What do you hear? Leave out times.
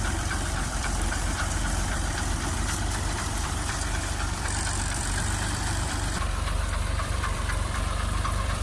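Tractor's diesel engine running steadily under load while pulling a tractor-mounted garlic digger through the soil.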